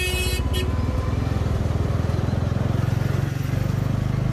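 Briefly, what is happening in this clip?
Motorcycle engine running while riding in traffic, its note rising and falling with speed, under road and wind noise.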